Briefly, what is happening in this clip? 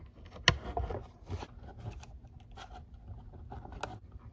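Hands handling a hard plastic RC crawler body while fitting an LED light kit: light scraping and rustling of the plastic and wires, broken by a few sharp clicks as the lights pop into their housings.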